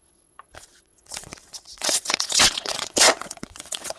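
Foil wrapper of a Panini Chronicles baseball card pack being torn open and crinkled by hand: a run of crackling rips starting about a second in, loudest in the middle.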